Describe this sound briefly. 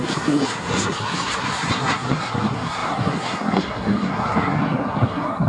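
Jet Munt 100 model gas turbine powering a radio-controlled YT Pantera jet in flight, a steady jet rush and whine.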